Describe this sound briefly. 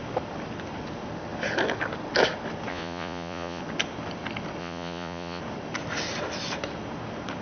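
A spoon clinking and scraping against a bowl while fried rice is eaten.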